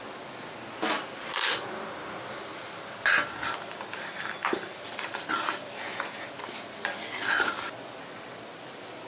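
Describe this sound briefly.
Wooden spatula stirring and scraping thick, cooking custard around a saucepan, over a steady low hum.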